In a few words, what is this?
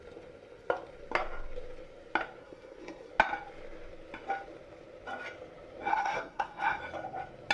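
spatula stirring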